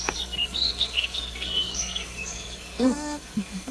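Birds chirping in a forest ambience track: a string of short, high chirps and whistles over the first three seconds, then a brief vocal sound from a character about three seconds in.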